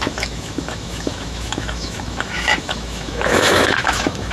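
Jindo dog licking ice cream from a handheld cup: a run of small wet lapping clicks, with one louder scraping burst lasting about half a second near the end.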